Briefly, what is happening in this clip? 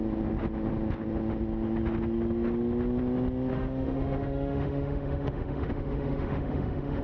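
An engine running steadily under way.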